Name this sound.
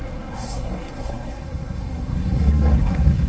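motor vehicle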